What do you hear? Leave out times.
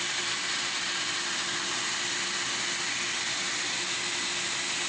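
Tamarack splicer's vacuum running: a steady rushing noise with a constant hum underneath. It is the suction that holds the splice tape on the vacuum bar.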